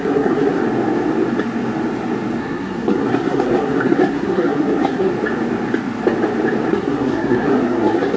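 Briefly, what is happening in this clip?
Fireworks going off: a steady rumble of many blasts, with scattered sharp pops and crackles from bursting stars.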